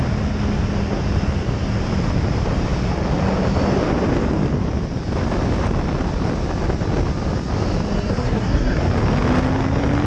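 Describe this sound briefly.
BMW S1000RR inline-four sportbike engine at speed on track, mostly buried under heavy wind rush on the microphone.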